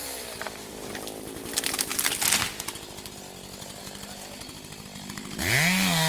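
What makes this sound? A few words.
chainsaw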